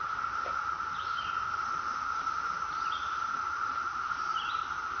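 A cicada chorus droning steadily at one pitch, with a bird giving a short two-note call three times over it.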